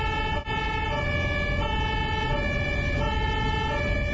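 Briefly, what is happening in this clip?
German fire engine two-tone siren (Martinshorn), two pitches alternating steadily.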